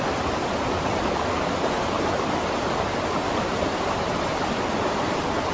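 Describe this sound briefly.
A steady, even rushing noise, mid-pitched, with no separate sounds standing out from it.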